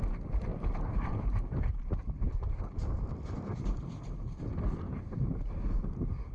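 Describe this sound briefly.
Wind rumbling on a body-worn camera's microphone as the wearer runs, with irregular knocks from footsteps and gear.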